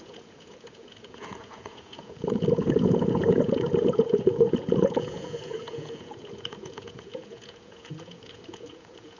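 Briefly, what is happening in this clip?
Underwater sound picked up by a camera submerged in the sea.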